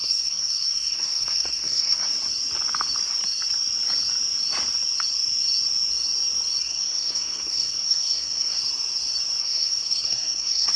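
Night insect chorus of crickets or katydids: a steady high-pitched trill with a second call pulsing about twice a second beneath it. A few brief rustles and a sharp click come as leaves are handled, mostly near the end.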